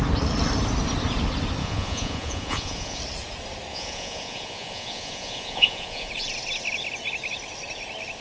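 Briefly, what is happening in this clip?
Outdoor ambience with songbirds singing short chirps and quick trills. It fades out gradually over the whole stretch.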